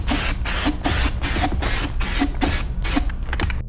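Aerosol spray-paint can hissing in short sprays, about two a second, as it paints a metal plumbing-vent pipe black. The spraying pauses briefly near the end, then starts again.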